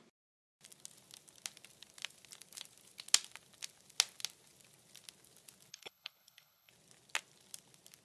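Wood fire burning in a kiln firebox, crackling and popping irregularly over a low steady hum, with a few louder pops.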